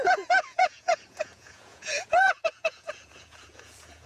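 A man laughing hard in a quick run of loud ha-ha bursts, with a longer, higher burst about two seconds in, then trailing off about three seconds in.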